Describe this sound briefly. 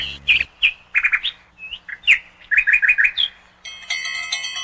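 Birds chirping and trilling in a run of short, separate stretches that start and stop abruptly, with brief silences between them.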